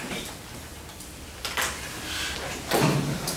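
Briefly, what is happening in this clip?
Marker writing on a whiteboard: a handful of short scratchy strokes and taps.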